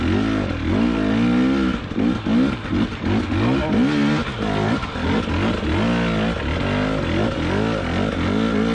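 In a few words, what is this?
dirt bike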